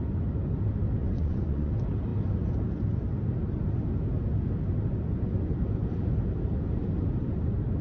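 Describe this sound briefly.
A car driving on a road, with a steady low rumble of engine and tyre noise.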